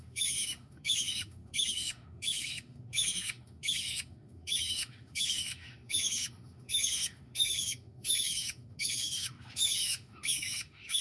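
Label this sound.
parrot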